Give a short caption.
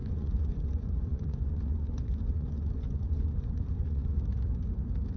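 Car driving: a steady low rumble of engine and road noise.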